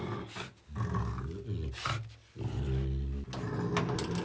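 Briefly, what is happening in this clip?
French bulldog giving low growls and grunts with falling pitch over its sticks. Dry wooden sticks knock and scrape against each other and the mat.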